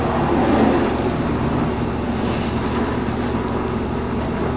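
Aerosol spray paint can hissing as paint is sprayed onto an aluminum boat hull, over a steady low mechanical hum.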